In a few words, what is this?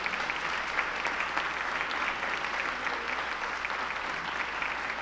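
audience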